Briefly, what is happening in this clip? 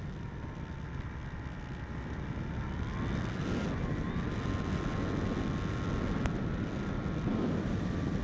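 RimFire brushless electric motor and propeller of an R/C aerobatic plane whining, its pitch rising and falling with the throttle, over a steady rush of air past the onboard microphone.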